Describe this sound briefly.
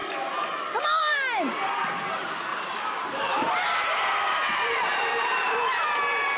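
A high school basketball crowd in a gym cheering and yelling at a buzzer-beating, game-winning dunk.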